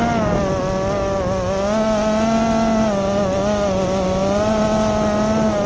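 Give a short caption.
Brushless motors and propellers of a 5-inch racing quadcopter, heard close on its onboard camera.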